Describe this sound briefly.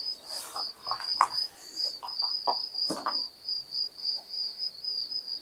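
A cricket's faint, steady, high-pitched trill.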